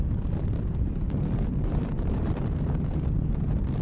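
Loud, steady wind rush on the microphone over a motorcycle's engine and tyre noise at highway speed.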